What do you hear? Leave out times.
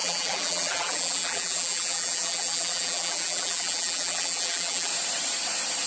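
Broom-handle making machine running, its motor-driven cutter head shaving a wooden stick as the feed rollers push it through.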